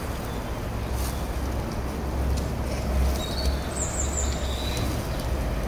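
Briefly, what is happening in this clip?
Outdoor ambience with a steady low rumble.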